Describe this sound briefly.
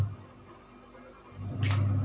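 Steel spatula and utensils clinking and scraping against a steel kadai.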